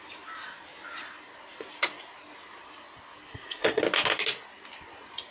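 Black electrical tape being pulled off its roll: a quick crackling run of sharp clicks lasting under a second, about three and a half seconds in, with a few faint clicks of handling before it.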